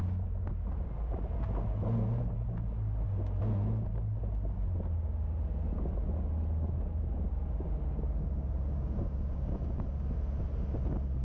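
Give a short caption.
Caterham Seven race car's four-cylinder engine running hard on track, heard from the open cockpit, its note rising and falling. Wind buffets the microphone throughout.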